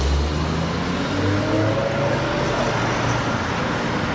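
Ferrari F12's V12 engine accelerating, its pitch rising over the first two seconds or so above a steady low rumble.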